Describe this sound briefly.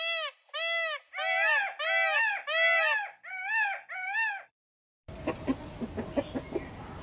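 A string of separate animal calls: a run of short repeated chirps.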